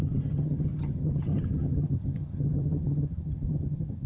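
Wind buffeting the microphone: a loud, low, gusty noise that rises and falls irregularly.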